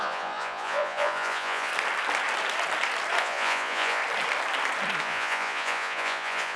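Studio audience applauding steadily, with a few voices mixed into the crowd.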